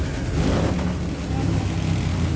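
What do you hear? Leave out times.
Motorcycle engines running and revving in a crowd.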